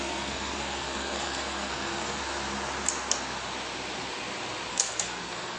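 Crompton wall fan running steadily after a full service, a smooth rush of air from the blades over a low motor hum. A few faint high ticks midway and near the end.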